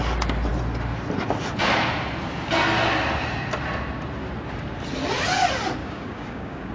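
A marker pen drawn across masking tape on a car's front guard, making a few short scratchy strokes about one and a half, two and a half and five and a half seconds in.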